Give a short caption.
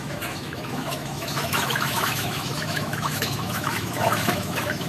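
Pond water splashing and trickling.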